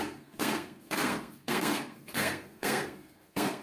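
A regular series of loud, sharp bangs, about two a second, each ringing briefly in the room, stopping abruptly near the end.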